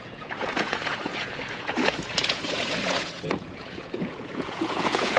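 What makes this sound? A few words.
fish splashing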